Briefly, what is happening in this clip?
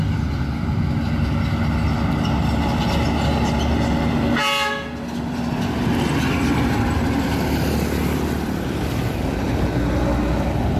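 Trucks driving past with diesel engines running, and a truck horn sounding.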